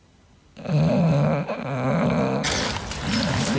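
English bulldog snoring in a few low, rumbling breaths. Near the end it gives way suddenly to outdoor noise of wind and rustling.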